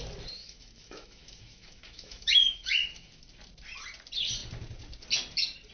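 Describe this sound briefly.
Budgerigars chirping: many short, scattered high chirps.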